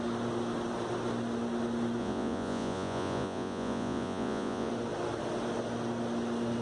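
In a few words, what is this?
electric train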